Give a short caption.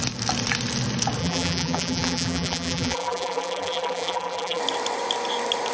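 Sliced serrano chiles sizzling and crackling in hot sesame oil in a frying pan over the steady hum of a kitchen range hood.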